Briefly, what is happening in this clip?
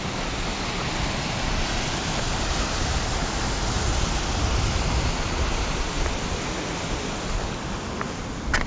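Steady rushing of a cascading mountain stream, with wind buffeting the microphone in gusts.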